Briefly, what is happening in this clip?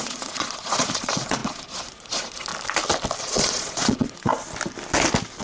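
Packaging being torn open and handled by hand: irregular tearing, crinkling and scraping, with a few sharp knocks.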